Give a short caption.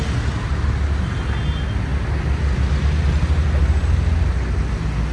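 Road traffic on a busy city street.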